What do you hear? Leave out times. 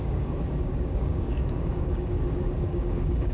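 Steady low engine and road rumble inside the cab of a small delivery truck on the move.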